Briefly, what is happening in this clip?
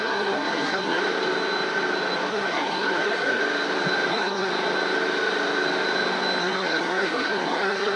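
Hoover bagless upright vacuum cleaner running steadily with a constant motor whine as it is pushed back and forth over a floor mat.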